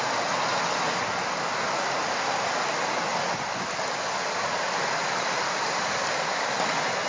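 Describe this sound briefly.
A steady rushing noise with no bird calls or other distinct sounds.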